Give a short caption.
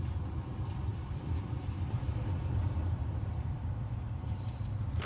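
Steady low rumble of street traffic heard from inside a payphone booth.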